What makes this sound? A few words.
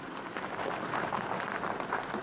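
SUV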